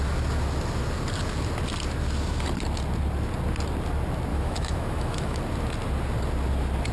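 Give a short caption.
Scattered sharp clicks and light rustling of climbing gear, carabiners and rope being handled at the harness, over a steady low rumble.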